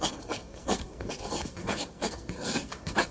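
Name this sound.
ballpoint pen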